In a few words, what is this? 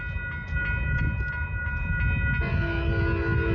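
train horn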